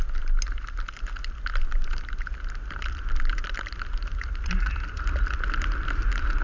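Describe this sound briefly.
Wind buffeting a camera microphone with a steady low rumble, and skis hissing over snow on a descent, with scattered clicks and a few louder bumps.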